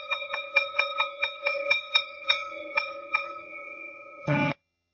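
A metal bell struck rapidly, about four to five strokes a second, ringing steadily, then fading out. A brief loud burst follows near the end, then the sound cuts off.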